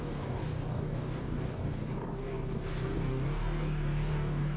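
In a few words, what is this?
UTV engine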